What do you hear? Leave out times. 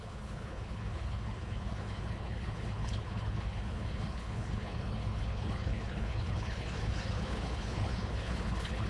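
CSX freight train's diesel locomotives approaching, their low rumble growing steadily louder.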